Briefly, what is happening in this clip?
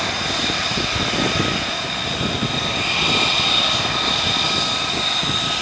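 F-35B jet engine (Pratt & Whitney F135) running on deck.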